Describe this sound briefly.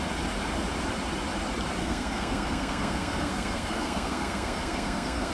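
Steady rush of a waterfall's falling water.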